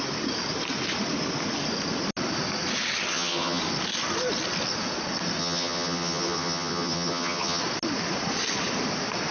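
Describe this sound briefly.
Insects droning in a steady high-pitched hum, with several brief scrapes and rustles of dry soil and leaves as ground is cleared by hand and with a curved blade.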